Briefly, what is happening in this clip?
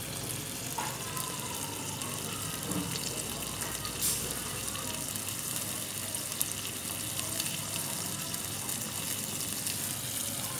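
Scallops in their half-shells, topped with scallion oil, sizzling steadily as they grill over a charcoal fire.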